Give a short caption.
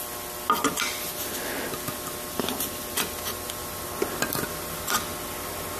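Steel snap ring being pushed into its groove in a John Deere mower deck spindle housing with a screwdriver.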